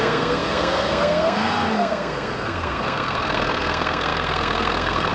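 Ford E350 van's 7.3 liter Power Stroke turbo diesel running, revved once: the pitch climbs for about a second and a half, then falls back to idle by about two and a half seconds in and stays steady after that.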